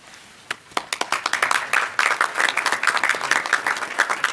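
Light applause, with separate hand claps heard, starting about a second in and thinning out near the end.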